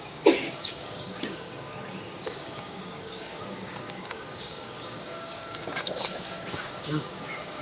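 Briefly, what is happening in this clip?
Insects chirring in a steady, high, even tone.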